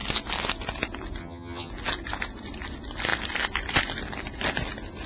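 A trading-card pack's wrapper being torn open and crinkled, an irregular run of crackles and clicks with a few sharper ones spread through.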